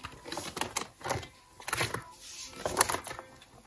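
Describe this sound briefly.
Clear plastic binder pocket pages rustling and crinkling as they are turned and handled, with irregular soft taps and clicks.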